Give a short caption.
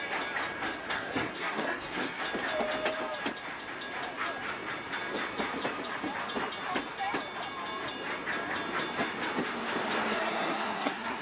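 Union Pacific passenger cars rolling past close by, their wheels clicking in a fast, even run over the rail joints above a steady rolling rumble.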